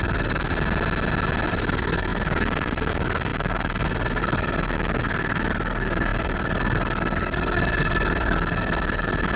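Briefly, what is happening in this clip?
Tour helicopter in flight heard from inside the cabin: a steady rotor and turbine drone with a constant high whine on top.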